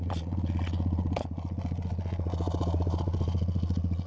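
Sinnis motorcycle engine idling steadily, with a couple of light clicks in the first second and a half.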